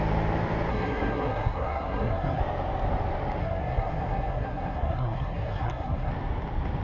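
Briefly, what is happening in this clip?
Steady wind and road rush on a cycling camera's microphone during a road-bike ride. A motor vehicle drives past.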